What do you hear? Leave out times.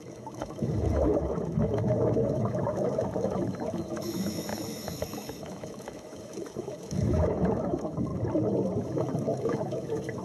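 Scuba diver breathing through a regulator: a short hiss from the demand valve on each inhale.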